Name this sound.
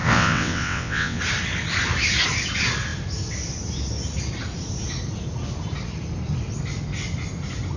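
animal calls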